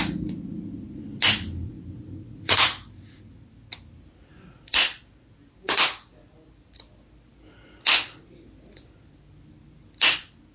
Sound effects > Objects / House appliances
Apple airpods case opening and closing.